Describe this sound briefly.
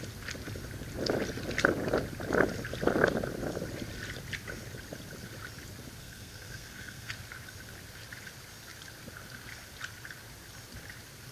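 Lake water lapping and splashing close to the microphone.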